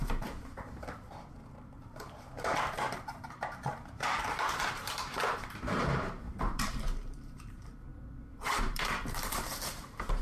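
Cardboard card box and its paper packaging being handled and opened on a glass counter: scattered rustles, scrapes and clicks in several short bouts with quiet gaps between.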